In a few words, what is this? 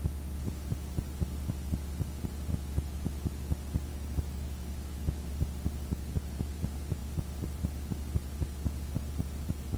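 electrical hum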